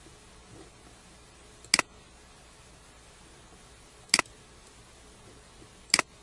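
Three sharp computer mouse clicks, a couple of seconds apart, as menu items and a dialog button are clicked.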